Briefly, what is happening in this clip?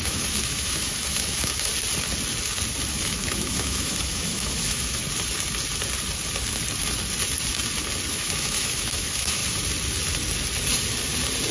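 Chicken drumsticks sizzling on a charcoal grill grate over hot coals: a steady faint hiss with occasional small pops.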